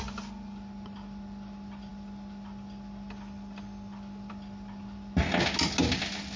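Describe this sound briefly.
Automatic record changer of a Siemens radiogram cycling over a steady mains hum.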